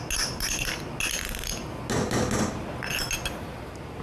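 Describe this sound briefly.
Metal spoon and whisk clinking and scraping against a stainless steel saucepan of hot milk, in many short irregular bursts.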